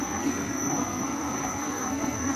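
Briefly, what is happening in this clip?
Brush-roller potato washing and drying machine running steadily, a rough even rumble of the turning rollers and drive, with a steady high-pitched whine over it.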